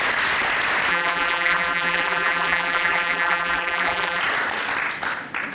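Audience applauding, a steady dense clapping that thins to a few scattered last claps and dies away near the end.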